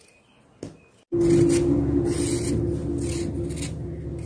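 A kitchen knife peeling and slicing a mango. It is quiet at first with a single click. From about a second in there is a series of short scraping strokes over a steady low hum.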